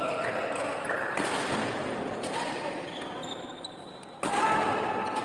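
Badminton rackets striking a shuttlecock back and forth in a doubles rally, with thuds of players' footwork, over spectators' chatter and shouts. The crowd noise jumps up suddenly about three-quarters of the way through.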